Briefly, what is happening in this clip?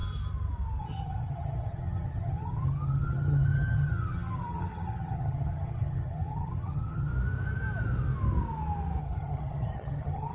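Emergency vehicle siren wailing.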